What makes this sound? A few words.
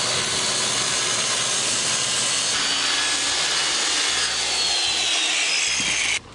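circular saw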